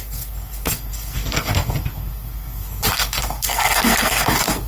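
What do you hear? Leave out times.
Trading card pack wrapper crinkling and cards being handled.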